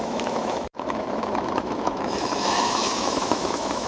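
Food frying in a hot pan: haggis patties, onions and mushrooms sizzling with many small pops, then, after a brief dropout about a second in, a steak frying, its hiss growing louder from about two and a half seconds in.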